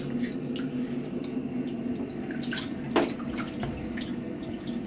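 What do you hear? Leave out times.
Bathwater splashing and trickling in a small plastic baby bath as a hand scoops water over an infant, with a few small splashes.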